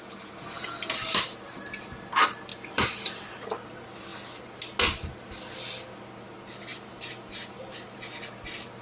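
Paper envelopes and cards handled on a tabletop: a few sharp taps and clicks, then a run of soft rustles.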